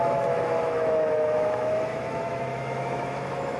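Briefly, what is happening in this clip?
Armored military vehicle running as it drives away, a steady engine and drivetrain whine that wavers slightly in pitch.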